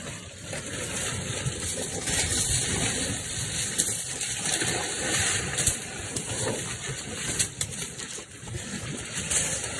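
Young African elephants moving about in a mud wallow close by: wet mud splashing and squelching with scattered soft thuds and rustles.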